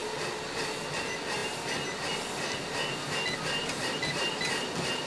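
Several treadmills running at a fast pace: a steady mechanical whir of motors and belts with the quick rhythm of runners' footfalls on the decks.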